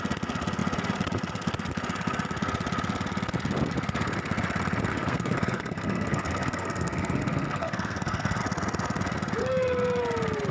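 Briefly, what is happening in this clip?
Fishing boat's engine running steadily at trolling speed.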